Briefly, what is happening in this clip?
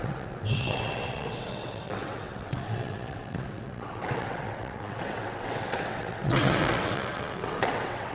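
Squash rallies.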